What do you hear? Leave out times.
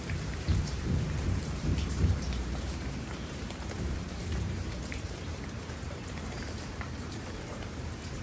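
Steady rain falling on leafy ground plants.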